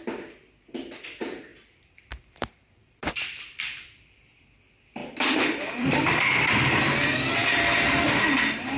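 Chain-drive garage door operator (Wiśniowski MIDO 600) raising a sectional garage door during limit programming. A few faint clicks and knocks come first; about four and a half seconds in, the drive catches the door and a loud, steady mechanical running sound starts as the door begins to rise on its tracks.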